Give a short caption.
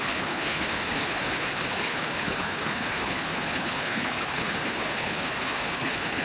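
Brooks River rushing steadily: an even, unbroken wash of water noise.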